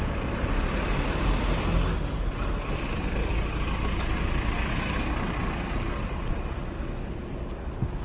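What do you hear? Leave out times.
Wind and road noise from riding a bicycle, picked up by a DJI Action 3's built-in microphone behind a foam windscreen: a steady low rumble under a rushing hiss.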